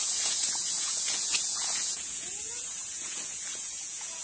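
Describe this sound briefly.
Steady high-pitched hiss that changes abruptly at several cuts.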